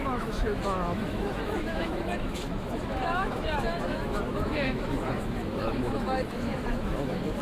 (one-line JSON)
{"title": "cologne, domplatte, weihnachtsmarkt", "date": "2008-12-23 17:25:00", "description": "weihnachtsmarkt ambience auf der domplatte abends.drehorgelklänge und kirchglocken im regen, fröhlichen treiben zahlreicher glühweinkonsumenten zwischen diversen fress- und accessoirständen\nsoundmap nrw - weihnachts special - der ganz normale wahnsinn\nsocial ambiences/ listen to the people - in & outdoor nearfield recordings", "latitude": "50.94", "longitude": "6.96", "altitude": "62", "timezone": "Europe/Berlin"}